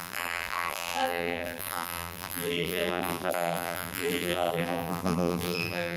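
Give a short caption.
Table tennis rally.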